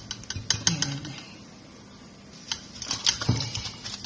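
Small irregular clicks and taps from hands handling raw fish in a bowl, in two clusters with a quiet stretch between.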